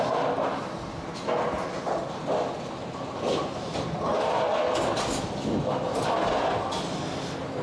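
Bowling alley pinsetter machinery cycling, with uneven rumbling and clattering as the deck is cleared and a new rack of pins is set. It is loudest about halfway through.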